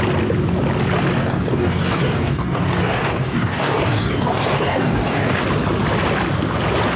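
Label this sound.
footsteps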